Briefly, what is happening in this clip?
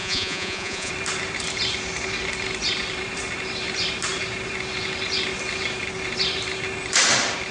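A Japanese longbow (yumi) shot.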